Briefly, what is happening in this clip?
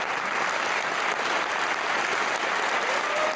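A large theatre audience applauding in a long, steady, unbroken round of clapping.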